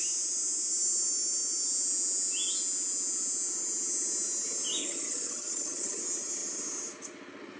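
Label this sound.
ATV engine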